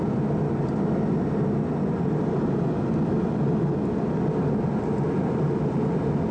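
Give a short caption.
Cabin noise inside an MD-88 airliner on approach, with its rear-mounted Pratt & Whitney JT8D engines: a constant, even rumble with a thin steady tone running above it.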